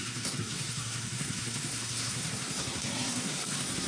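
An engine or motor running steadily with a fast, even low pulse, like an engine at idle.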